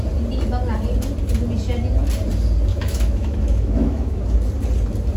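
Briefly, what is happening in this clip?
A rattan chair frame being dismantled by hand: faint working noises.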